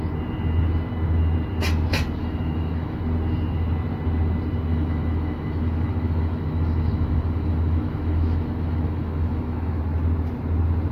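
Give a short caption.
Stadler GTW diesel train standing with its engine idling: a steady low hum.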